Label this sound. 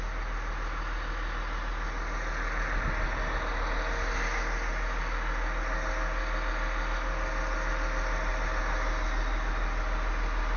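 engine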